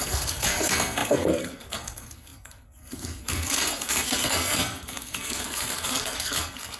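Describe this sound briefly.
Clear plastic wrap around a new frying pan and its lid crinkling and rustling as it is handled and pulled loose.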